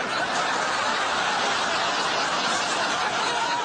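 Audience laughing loudly and steadily.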